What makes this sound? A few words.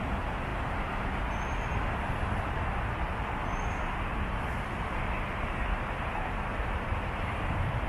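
traffic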